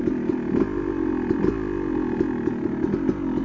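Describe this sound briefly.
Yamaha YZ250 two-stroke dirt bike engine running while being ridden. The revs rise and fall.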